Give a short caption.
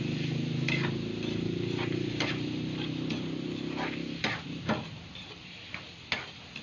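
Pork cubes frying in oil in an aluminium wok, sizzling, with a spatula scraping and knocking against the pan as it is stirred.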